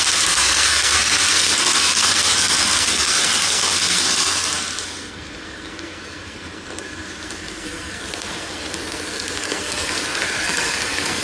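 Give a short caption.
N-gauge model of a Tobu 500 series Revaty train running on layout track: a steady hissing whir of its motor and wheels on the rails.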